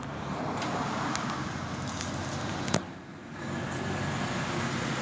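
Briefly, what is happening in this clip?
Steady road traffic noise that swells gradually.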